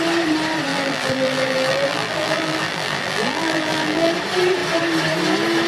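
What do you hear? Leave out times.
Crowd singing a slow hymn in unison: long held notes that step up and down in pitch, with voices sliding up into some of them, over the murmur of many people.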